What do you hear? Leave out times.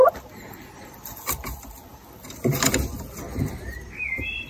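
Domestic hens clucking softly as they settle in the coop for the night.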